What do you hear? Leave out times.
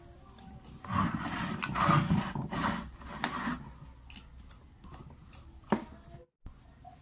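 Handling noise from a disassembled electric water pump motor being turned over and moved about on a table: scattered clicks and knocks.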